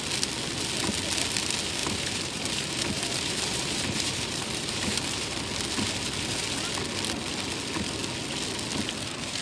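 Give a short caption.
Heavy rain falling on a moving car's roof and windscreen, heard from inside the cabin as a steady wash of noise along with tyre noise on the wet road.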